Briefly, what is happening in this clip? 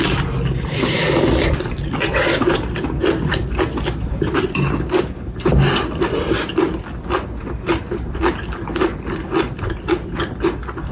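People chewing and crunching crisp cucumber-chili-pepper kimchi, with a steady run of small bites and wet mouth clicks.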